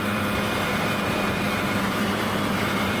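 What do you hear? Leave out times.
A small vehicle engine running, its pitch rising and falling as it is throttled and driven.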